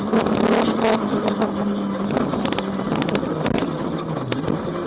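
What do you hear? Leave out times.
Toyota Corolla GTI rally car's four-cylinder engine heard from inside the cabin, running hard at steady high revs.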